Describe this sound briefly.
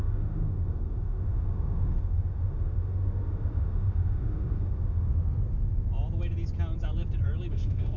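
Bentley Bentayga's twin-turbo 6.0-litre W12 engine accelerating hard, heard inside the cabin.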